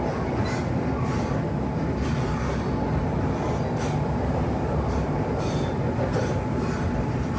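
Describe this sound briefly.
Passenger train running on the rails: a loud, steady rumble with repeated clicks of wheels over the track.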